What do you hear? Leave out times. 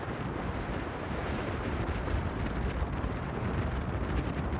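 Wind blowing across the microphone: a loud, steady rushing noise, heaviest in the low end, with no distinct events.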